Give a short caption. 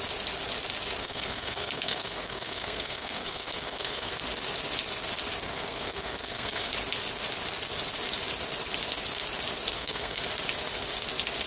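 Steady, fine crackling hiss of water, speckled with many small ticks.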